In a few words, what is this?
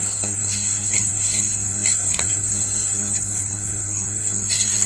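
insects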